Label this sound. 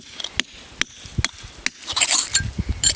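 hammer and chisel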